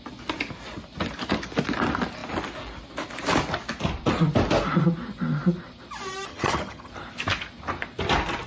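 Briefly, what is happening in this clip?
Paper and plastic packaging rustling and crinkling in irregular bursts as a balloon-animal kit is unwrapped by hand.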